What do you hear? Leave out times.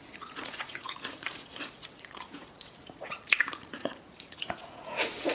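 Close-miked eating of a spicy soft tofu stew with ramen noodles: chewing and slurping noodles, with many light clicks from wooden chopsticks and a wooden spoon.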